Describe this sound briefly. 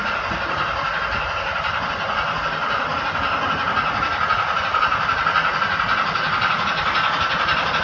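Steam-locomotive running sound from a Zimo MS450R sound decoder, played through a 28 mm round speaker inside a Hornby OO-gauge LNER A3 Pacific model.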